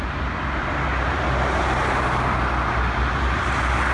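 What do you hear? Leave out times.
Road traffic with a steady low rumble. A car passes close by on the road.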